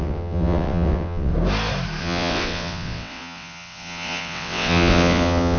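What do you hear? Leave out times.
Polaris RZR off-road buggy's engine revving hard, its pitch rising and falling again and again as it is raced over rough ground.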